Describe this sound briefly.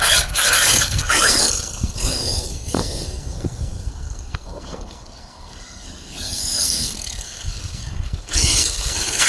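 Brushless electric HPI Baja RC buggy driving on grass, its motor and drivetrain whining up and down in pitch through several bursts of acceleration, over a low rumble.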